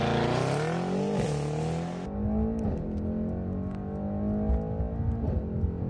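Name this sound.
car exhaust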